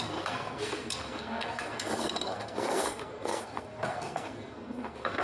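Metal spoons and chopsticks clinking against stainless steel and ceramic bowls: a series of short, irregular clinks as two people eat.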